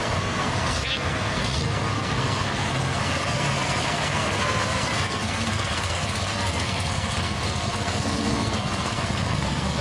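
Engines of classic and muscle cars running at low speed as a line of them rolls slowly past, giving a steady low engine note.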